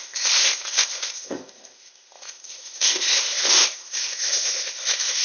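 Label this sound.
wrapping paper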